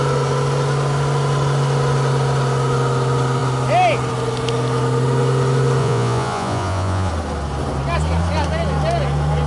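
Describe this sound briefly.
1964 Unimog's turbo-diesel engine working hard under load on a steep climb.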